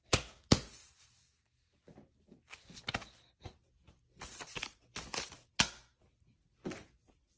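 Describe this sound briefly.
Paper being handled and torn.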